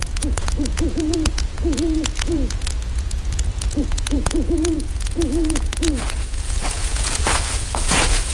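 Owl hooting in two runs of short, arched hoots, over a steady low rumble and scattered crackling clicks. Louder rustling noises come in during the last two seconds or so.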